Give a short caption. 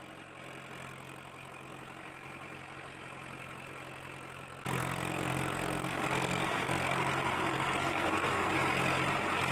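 A steady idling engine sound, like a tractor engine ticking over.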